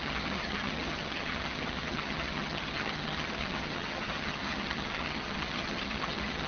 dresden, hauptstr, small classical fountain
small classical fountain in the marketing zone
soundmap d: social ambiences/ listen to the people - in & outdoor nearfield recordings